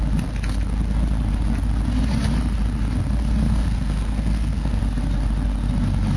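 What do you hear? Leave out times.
A 4x4's engine running at low speed, heard from inside the cab as a steady low rumble, with occasional knocks and rattles as the vehicle bumps over a rough, rutted track.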